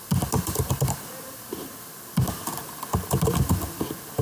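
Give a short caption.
Computer keyboard typing in about four short runs of quick keystrokes, with brief pauses between them.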